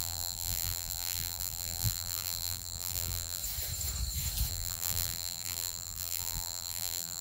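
Soft, irregular low thumps of footsteps on a mown grass path, over a steady high-pitched chorus of late-summer meadow insects.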